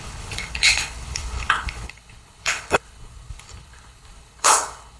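A few sharp, separate clicks or snaps with quiet between them, about one a second, the loudest and longest near the end.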